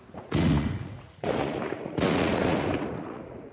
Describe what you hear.
firework background 01
Ambient firework sounds
ambient, bang, boom, destroy, explosion, firework, fire-works, fireworks, long, wide